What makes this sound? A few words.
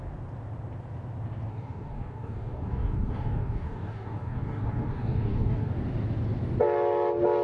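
passenger train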